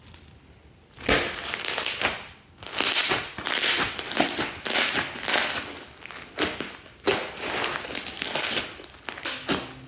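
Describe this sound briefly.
Hands squeezing, stretching and folding glossy slime with small beads mixed through it.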